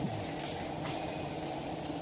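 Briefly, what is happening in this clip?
Dense buzzing hum of a swarm of giant honey bees (Apis dorsata) around a nest being harvested, with a high, steady insect whine over it broken by repeated runs of quick chirps.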